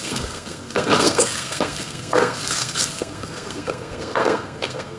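Plastic shrink wrap crinkling as it is pulled off and crumpled from a cardboard model-kit box. Several sharp taps and knocks come from the box being handled.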